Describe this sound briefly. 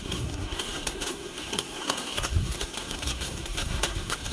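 Stick (arc) welding with a covered electrode: the arc crackles and sizzles steadily.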